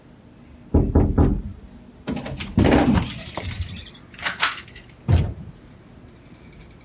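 Interior house door being opened: three quick thumps about a second in, a scraping rattle, then two sharp knocks and a last thump.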